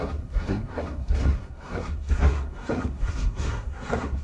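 Hand plane shaving a wooden blank on a workbench in repeated strokes, about two a second.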